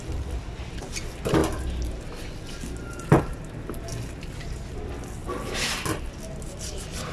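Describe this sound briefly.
Knife and hands working a raw chicken on a stainless-steel counter while deboning it: scattered sharp clicks and taps as the knife and bowl knock against the steel, with soft wet handling in between.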